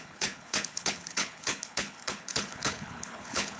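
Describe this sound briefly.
A metal rod pounding a sealed packet of Oreo cookies on a ceramic plate, crushing the cookies inside.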